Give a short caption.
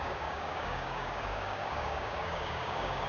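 Steady arena crowd noise after a goal in an ice hockey game.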